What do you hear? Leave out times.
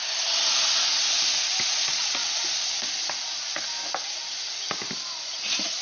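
Tamarind sauce sizzling in a large basin of hot fried garlic, the hiss slowly dying down.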